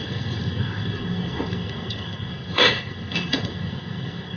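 Low steady background hum, with one sharp click about three seconds in and two fainter clicks soon after.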